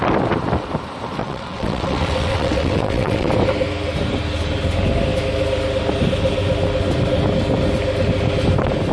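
A 2003 Chrysler Town & Country's 3.8-litre V6 idling steadily through its stock exhaust, heard close to the tailpipe. A short rushing noise comes first, and the even idle drone settles in after about two seconds.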